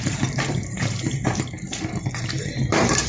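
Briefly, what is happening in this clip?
Metal ladle stirring and scraping pieces of chicken around a metal kadai, with a frying sizzle underneath: the cooking liquid has boiled off and the chicken is now frying dry.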